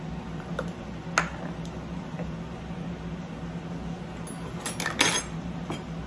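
Kitchen utensils and measuring cups clinking and tapping against a mixing bowl while flour is measured out, with a louder clatter about four and a half seconds in. A steady low hum runs underneath.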